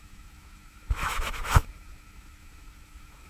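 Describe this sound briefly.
Steady rush of a waterfall, with a few clicks and rubs of a hand handling the camera.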